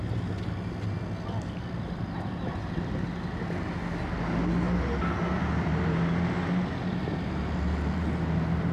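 Street traffic: a steady low engine hum from a nearby motor vehicle over road noise.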